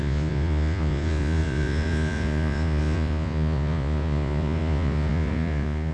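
Can-Am Maverick X3 side-by-side's engine running steadily at an even pace while under way, over a broad rush of driving noise.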